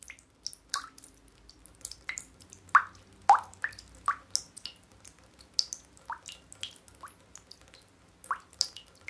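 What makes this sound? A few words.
water drip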